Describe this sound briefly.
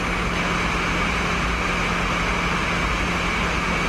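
Alpi Pioneer 200 light aircraft's engine and propeller running steadily in level flight: a constant drone with a steady low tone, a fixed higher whine and a rush of wind, heard from a camera mounted under the wing.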